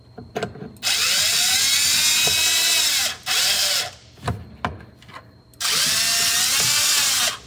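Red cordless drill pressed against a panel, running in two long pulls of about two seconds and one short burst, its pitch rising and falling as it works under load, with a few light knocks in between.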